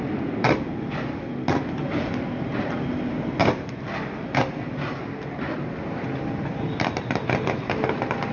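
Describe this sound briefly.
Fireworks display: repeated sharp bangs over a continuous crackling rumble of bursting shells.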